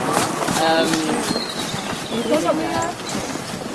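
Hoofbeats of a grey horse trotting on a sand arena surface, with faint voices nearby.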